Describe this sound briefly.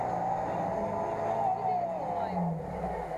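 Off-road 4x4 engine revving hard while the vehicle churns through deep mud, its pitch climbing and dropping repeatedly.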